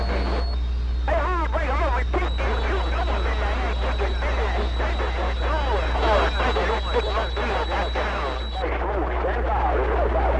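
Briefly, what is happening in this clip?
CB radio receiver audio: faint, unintelligible voices buried in loud static.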